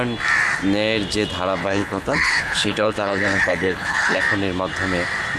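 Crows cawing repeatedly in the background over a man's speech.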